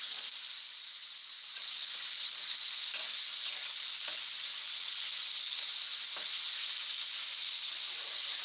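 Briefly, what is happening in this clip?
Chopped tomatoes and onions sizzling steadily as they fry in oil in a pan, with a spoon stirring and scraping through them in faint, scattered ticks. The tomatoes are being fried on medium heat.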